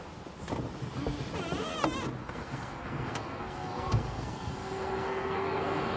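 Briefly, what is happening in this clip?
Sounds of a stopped car.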